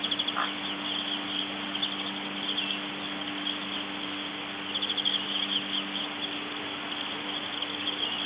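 Outdoor webcam microphone ambience: a steady low electrical hum under hiss, with faint high chirping in short runs now and then.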